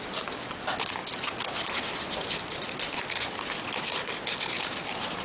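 A small square of origami paper crackling and rustling between the fingers as a folded piece is unfolded: an irregular scatter of short, faint crinkles and clicks.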